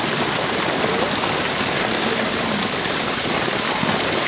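Water running steadily, a constant rushing hiss, with faint voices now and then.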